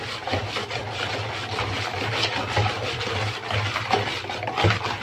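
Wire balloon whisk beating thin cake batter in a plastic mixing bowl, the wires scraping the bowl in quick, rhythmic strokes.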